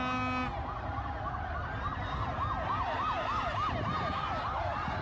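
Sirens warbling, several at once, their pitch sweeping up and down quickly, over a steady wash of noise. A steady horn note cuts off about half a second in.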